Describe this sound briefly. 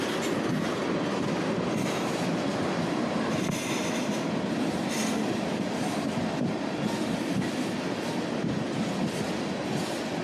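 Freight train cars rolling past, wheels clattering over the rail joints with scattered sharp knocks.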